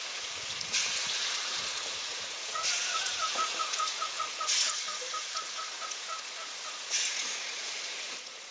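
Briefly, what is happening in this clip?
Thick batter squelching as a hand mixes it in a steel bowl.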